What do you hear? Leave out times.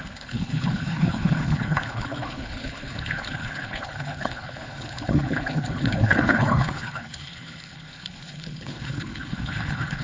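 Scuba regulator exhaust bubbles from a diver breathing out, heard underwater.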